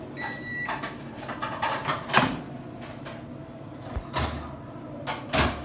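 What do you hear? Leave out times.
Microwave oven being loaded and started: clicks and knocks as the door is opened and shut and a plate is set on the glass turntable, with a few short keypad beeps.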